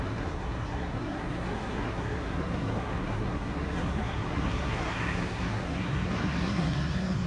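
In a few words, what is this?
traffic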